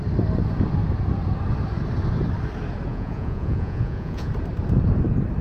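Street ambience of distant road traffic mixed with a low, gusty rumble of wind on the microphone, with one brief tick about four seconds in.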